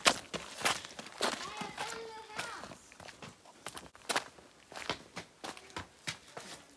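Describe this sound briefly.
Footsteps scuffing and crunching over rock and loose stones on a hiking trail, irregular steps throughout.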